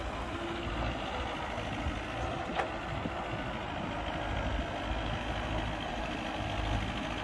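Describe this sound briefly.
Heavy diesel engines of an excavator and dump truck running steadily with a deep rumble.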